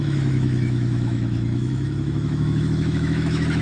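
Challenger 1 main battle tank's Condor V12 diesel running steadily with a deep, even drone, while the steel tracks clatter as the tank moves.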